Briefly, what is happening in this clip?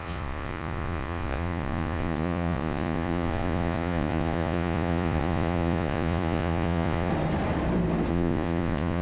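Cabin noise of a Scania L113CRL single-deck bus under way: its rear-mounted 11-litre six-cylinder diesel engine running, along with road and body noise.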